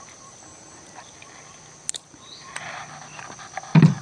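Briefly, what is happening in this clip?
Gill net being hauled by hand into a small river boat: irregular splashing and dripping water with knocks of net and fish against the hull.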